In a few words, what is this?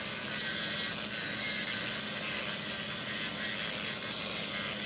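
angle grinder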